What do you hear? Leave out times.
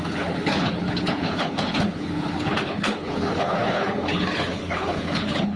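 Hitachi hydraulic excavator's diesel engine running steadily under load as the bucket digs into a bank of earth, with repeated knocks and scraping scattered through the drone.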